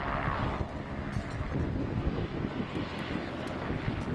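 Helicopter engine and rotor running, a steady low rumble with an uneven pulsing, plus a higher hiss that fades out about a second in.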